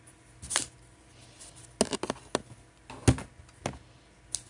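A makeup compact and brush being handled: a handful of short clicks and taps, bunched about two seconds in and loudest a little past three seconds.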